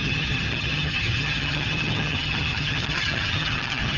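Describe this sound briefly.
Continuous wind buffeting on the microphone of a mountain bike descending a mountain trail, with the bike's rattling and tyre noise underneath.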